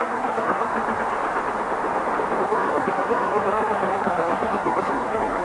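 Steam locomotive and its train approaching, heard as a faint, steady rumble on the rails.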